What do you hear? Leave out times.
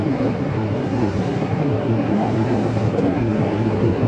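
Two coupled JR East electric commuter trains, an E233 series and an E231 series, standing at the platform with their onboard equipment running.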